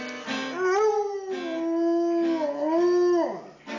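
Bluetick coonhound howling: one long howl that starts about a second in, holds a fairly steady pitch with a dip in the middle, then slides down and breaks off, followed by a short second cry near the end.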